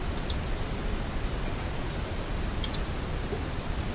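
Low, steady room noise from an open microphone, with two brief clusters of faint clicks, one about half a second in and one near three seconds.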